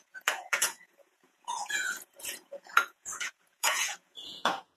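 Steel ladle stirring thick curry in an aluminium pot: a run of about a dozen short wet squelches and metal scrapes, one per stroke.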